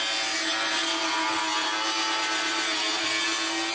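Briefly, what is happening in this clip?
Handheld angle grinder with a cutting disc slicing through a painted sheet-metal plate, a continuous loud grinding whine.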